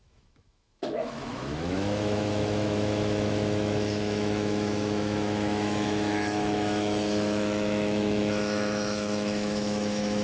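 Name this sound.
spindle moulder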